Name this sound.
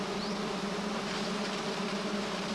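bee swarm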